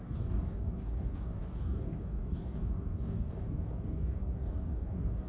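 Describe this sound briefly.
A steady low rumble, with a few light clicks as a number plate is fastened by hand to a bicycle's rear rack.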